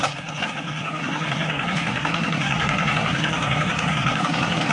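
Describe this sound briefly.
Two-wheel walking tractor's single-cylinder diesel engine running steadily under load as it ploughs wet soil, with a fast, even beat.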